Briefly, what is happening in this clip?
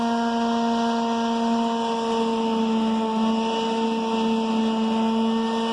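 Electric quarter-sheet palm sander running steadily on the painted wood of a barn door, a constant-pitched motor hum, sanding through the white paint to give the door a distressed, antique finish.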